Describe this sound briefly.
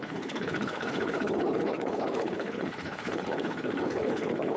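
Single-cylinder diesel engine of a two-wheel walking tractor running steadily under load as its cage wheels churn through a flooded paddy field, with wet mud and water splashing.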